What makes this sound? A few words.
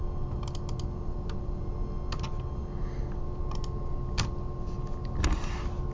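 computer keyboard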